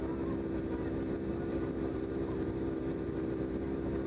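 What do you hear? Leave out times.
Boeing 757's Rolls-Royce RB211 turbofan engines heard from inside the cabin in flight: a steady, loud rush of engine and air noise with a strong, even hum running through it.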